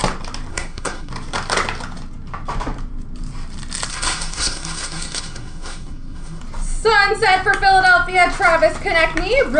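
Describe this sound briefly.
Hockey card packs being torn open and their wrappers and cards handled: irregular crinkling and rustling with sharp tearing crackles.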